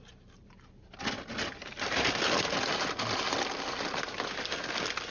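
Paper fast-food packaging crumpling and crinkling. It starts about half a second in and goes on as a dense, irregular crackle.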